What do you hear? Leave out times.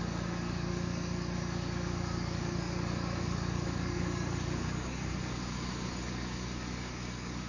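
A small engine-driven machine running steadily at high speed.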